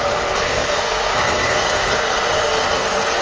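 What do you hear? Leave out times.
Handheld blow dryer running steadily, a loud even whoosh of air.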